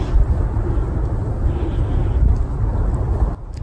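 Wind rumbling on the microphone in open parkland at night: a low steady rumble with a brief louder gust about halfway through.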